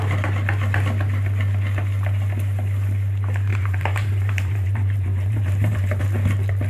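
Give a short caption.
Wire balloon whisk rapidly clicking and scraping against the bowl as flour is beaten into yeast water, over a steady low hum.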